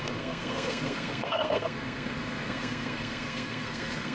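Safari jeep engine running steadily, a low even drone under a noisy bed. A brief louder sound breaks in about one and a half seconds in.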